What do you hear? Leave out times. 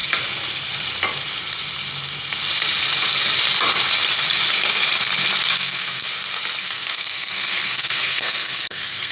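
Minced pork sizzling in hot oil in a stainless steel pan while it is stir-fried to firm the meat.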